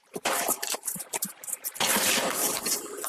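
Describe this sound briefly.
Chef's knife filleting a whole salmon: the blade scrapes and crunches along the backbone and rib bones in short, irregular strokes, with many sharp clicks in between.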